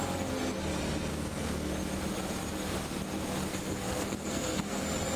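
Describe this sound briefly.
Turbocharged 4.8 L LS V8 running at low speed, heard from inside the car's cabin.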